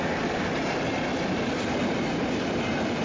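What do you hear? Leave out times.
Freight train of tank wagons hauled by a Renfe class 253 electric locomotive passing.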